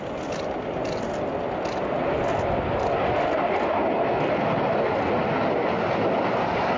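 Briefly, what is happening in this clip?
Jet noise of a J-10 fighter climbing out after takeoff.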